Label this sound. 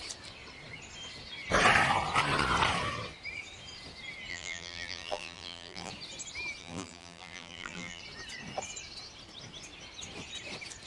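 big cat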